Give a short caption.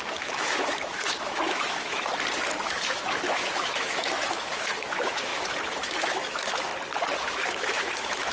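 Water splashing and trickling around a kayak as it is paddled, with many small irregular splashes and drips over a steady wash of water.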